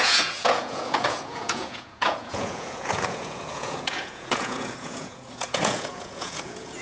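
Skateboard grinding along a metal handrail and landing on concrete, then wheels rolling with several sharp clacks of the board popping and landing.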